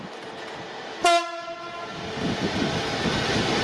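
GBRf Class 66 diesel locomotive 66714 sounding one short horn blast about a second in. After it the rumble of the locomotive and its train of hopper wagons grows steadily louder as they approach.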